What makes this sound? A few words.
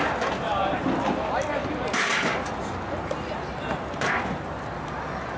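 ambience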